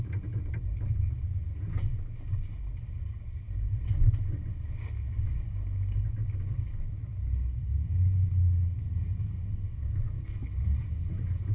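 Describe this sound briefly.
Ford Explorer's engine running at low revs as it crawls up over rocks, rising and falling with the throttle.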